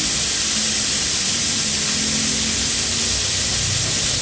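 Steady sizzling hiss of meat and shrimp frying in a pan.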